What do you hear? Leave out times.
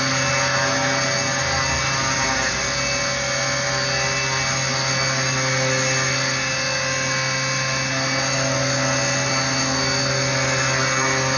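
Align T-Rex 250 DFC Pro electric RC helicopter hovering: a steady high motor whine over the buzz of its rotor blades, holding an even pitch with only slight wavers.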